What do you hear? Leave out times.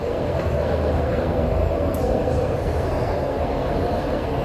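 Steady low background rumble and hum of room noise.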